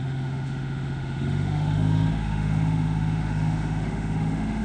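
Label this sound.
tractor engine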